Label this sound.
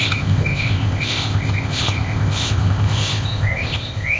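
broom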